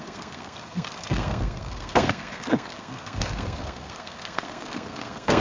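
Steady rain falling on wet ground, broken by several sudden bangs; the loudest comes about five and a half seconds in.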